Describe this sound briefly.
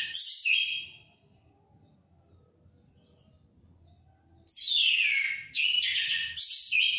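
Orange-headed thrush (anis merah) singing in loud bouts of rapid, varied phrases full of quick falling sweeps.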